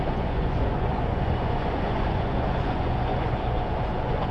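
Police rigid-hull inflatable boat under way, its engine running steadily with water rushing along the hull.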